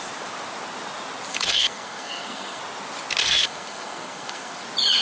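Camera shutter clicks, twice, about two seconds apart, over faint hiss. A brief, higher sound of a different kind comes near the end.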